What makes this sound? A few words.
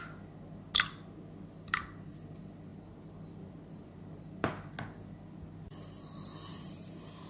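egg cracking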